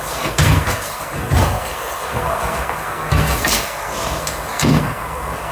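Four dull knocks and clunks from plastic drain pipes under a kitchen sink being handled and fitted, spread out with gaps between them; the last, near the end, is the loudest.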